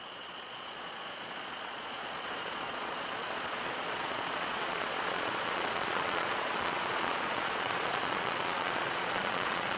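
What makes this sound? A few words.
rain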